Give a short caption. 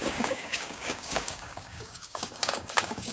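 Two ferrets scuffling, a male in heat chasing a female: claws clicking and scrabbling on a laminate floor and rustling a nylon play tunnel.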